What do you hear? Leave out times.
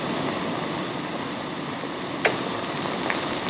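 Ginger-flavoured sugar syrup bubbling at a boil in a pot.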